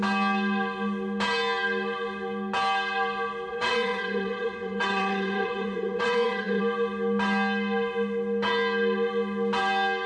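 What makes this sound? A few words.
church bell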